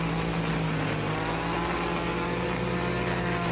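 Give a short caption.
Engine-powered string trimmer (weed eater) running steadily at high speed while edging a lawn, its line cutting grass along the border.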